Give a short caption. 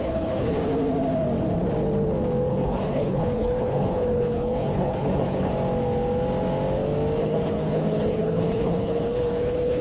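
358 small-block V8 of a dirt modified race car at racing speed, heard from inside the cockpit.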